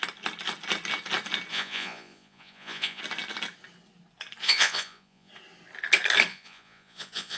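Ice rattling and clinking inside a stainless steel cocktail shaker as the drink is strained out through its top, in two spells of rapid clicking. After that come two sharper metal clinks and some lighter clicking as the shaker is handled and its cap fitted.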